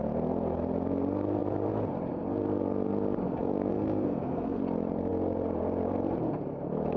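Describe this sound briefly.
Trail motorcycle engine under way, its revs climbing again and again as the throttle is opened and dropping back between pulls.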